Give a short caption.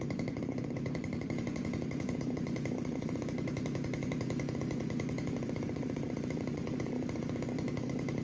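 StrikeMaster ice auger's two-stroke engine running while its carburetor mixture screw is turned in and out to lean or richen the fuel mix.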